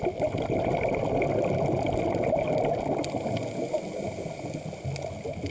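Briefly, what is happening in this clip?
Scuba diver breathing through a regulator underwater.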